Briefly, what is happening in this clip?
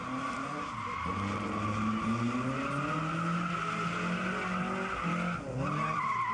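Ford Sierra drift car sliding sideways at full throttle.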